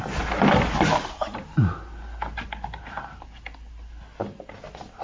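Hands working plastic trim and a wiring connector in corrugated conduit behind a car's rear side panel: rubbing and scraping in the first two seconds, then faint scattered small clicks and ticks.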